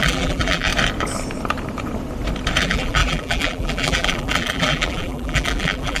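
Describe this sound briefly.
Pomeranian puppy eating dry kibble from a plastic bowl: rapid crunching and clicking of chewing, with its muzzle and tongue scraping the bowl.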